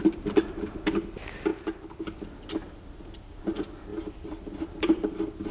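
Hand screwdriver turning a screw terminal on a blade-fuse block: small metal clicks and scraping in irregular short runs, with a brief lull about two and a half seconds in.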